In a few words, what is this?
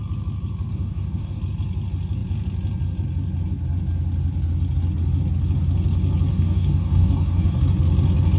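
truck engine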